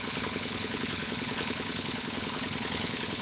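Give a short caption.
Albin O-21 two-cylinder inboard marine engine running steadily at cruising speed.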